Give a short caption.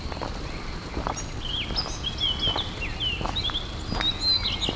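Footsteps on a gravel track at a steady walking pace.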